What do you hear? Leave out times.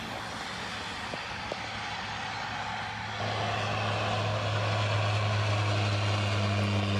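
Twin-engine turboprop passing low overhead on approach.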